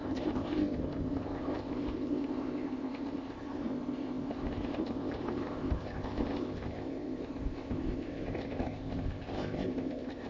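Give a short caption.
Mountain bike rolling fast down dirt singletrack, heard from a handlebar-mounted camera: continuous tyre noise, rattle from the bike and wind rush on the microphone.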